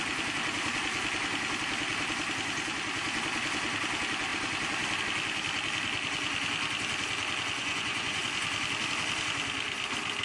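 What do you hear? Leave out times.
8 hp Honda gasoline engine running steadily while driving alternators as a load.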